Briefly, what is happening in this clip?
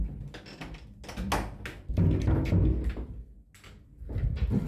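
Wooden wardrobe doors and drawers being slid open and pushed shut.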